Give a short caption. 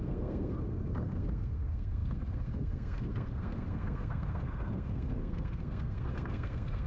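Steady wind buffeting on the microphone of a moving enduro motorcycle, with the bike's engine running underneath.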